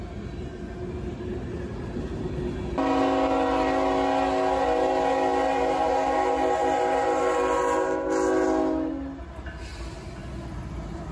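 Freight train rumbling past, then a diesel locomotive's multi-chime air horn starts abruptly about two and a half seconds in and sounds one long, steady chord for about six seconds before cutting off, leaving the rumble of the passing train.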